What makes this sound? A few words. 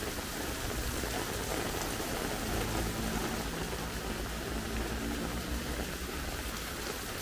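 rain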